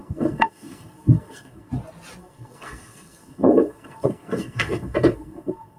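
A few irregular knocks and clicks of handling noise close to the microphone, the loudest about half a second in and about three and a half seconds in, over a faint steady hum.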